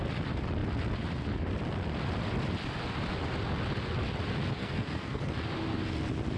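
Wind rushing over the microphone of a Kawasaki Ninja 400 motorcycle riding at highway speed, a steady loud rush with the bike's parallel-twin engine running underneath.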